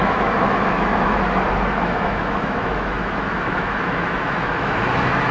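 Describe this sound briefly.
Steady rush of road and traffic noise from a car driving through city streets, swelling and easing in level.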